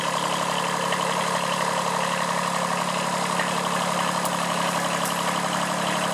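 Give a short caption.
Small Kubota B7001 diesel tractor engine running steadily under load as it hauls the hoist cable through the pulley.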